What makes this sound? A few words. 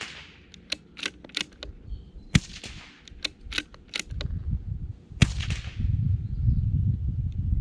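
rifle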